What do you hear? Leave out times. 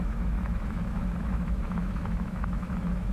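Bicycle tyres rolling over a wet crushed-limestone trail: a steady low rumble with a fine crackle of wet grit.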